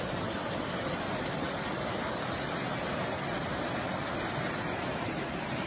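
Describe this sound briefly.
Swollen, muddy flash-flood river rushing over and around boulders: a steady, unbroken noise of fast water.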